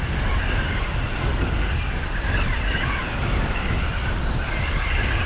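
Strong wind buffeting the microphone: a steady, gusty low rumble with no let-up.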